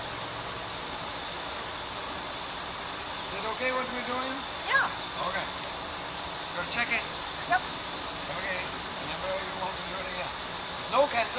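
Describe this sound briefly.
Steady, high-pitched chorus of crickets, an unbroken shrill trill.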